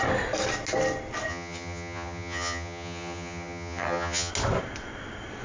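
Pumpkin seeds toasting in an oiled skillet, with scattered sharp clicks and small pops against the pan: a few near the start and a short cluster about three and a half seconds in.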